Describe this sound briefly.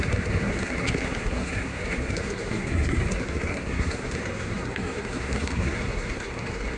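Electric skateboard on pneumatic off-road wheels rolling fast over a packed-dirt trail: a steady low rumble of tyres on dirt, with a few sharp clicks from bumps or small stones.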